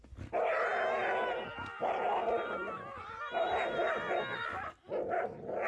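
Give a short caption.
Dog barking, yipping and giving high, wavering play yowls while it lunges at swinging toy swords.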